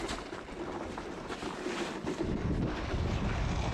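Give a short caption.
Wind buffeting the microphone on open ice, a low rumbling noise that rises and falls.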